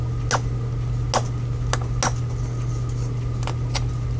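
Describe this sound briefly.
Razor blade scratching through a copper trace on an HP 42S calculator's circuit board: about ten short, sharp scrapes at irregular intervals, over a steady low hum.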